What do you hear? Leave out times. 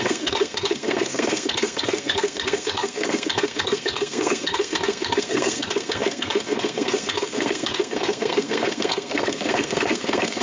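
Standard Gas Engine Co. two-cylinder stationary gas engine of about 1905 running steadily: a fast, even clatter of mechanical clicks and knocks. It is kept running on petrol trickled into the priming cup instead of the producer gas it is set up for.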